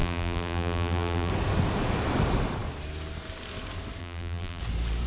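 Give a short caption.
Ford Fiesta driving along a road, its engine running with a steady low note under tyre and wind rush.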